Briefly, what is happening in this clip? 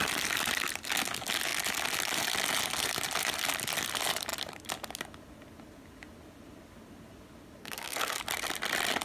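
Clear plastic bread wrapper crinkling as hands handle the packaged bun and turn it over.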